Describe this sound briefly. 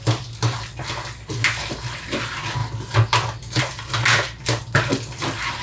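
Spoon stirring thick zucchini fritter batter in a large bowl: quick repeated clicks and scrapes of the spoon against the bowl.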